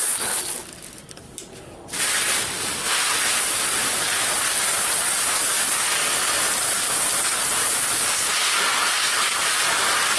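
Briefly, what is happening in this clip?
Garden hose pistol-grip spray nozzle hissing as a jet of water sprays onto a gloved hand. It starts with a short burst and a few spurts.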